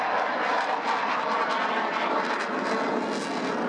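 Eurofighter Typhoon's twin Eurojet EJ200 turbofans during a display pass: loud, steady jet engine noise.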